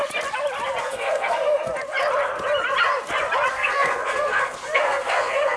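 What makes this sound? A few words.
beagle pack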